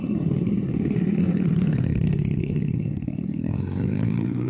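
Motorcycle engine running with a fast, even pulsing beat, then revving with the pitch rising near the end.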